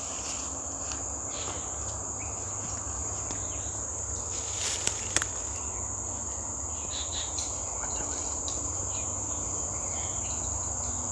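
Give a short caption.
Steady high-pitched drone of insects in the undergrowth, unbroken throughout.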